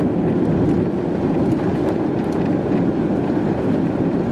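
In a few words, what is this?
jet engine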